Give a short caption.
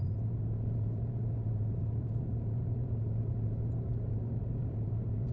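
City bus heard from inside the passenger cabin.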